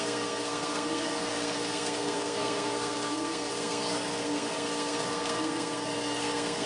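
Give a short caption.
Surface grinder running with flood coolant: a steady hum of several tones from the wheel spindle and coolant pump over the hiss and splash of coolant sprayed from a multi-stream nozzle, as the wheel grinds a hardened tool-steel cam follower.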